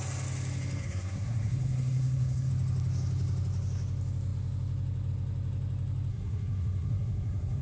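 A 2004 Subaru WRX's turbocharged flat-four runs at a steady, pulsing idle of about 1,500 rpm while still cold, with the check-engine light on; the owner is chasing a sputter in this engine. After about a second the sound turns duller, as it is heard from inside the car's cabin rather than from the open engine bay.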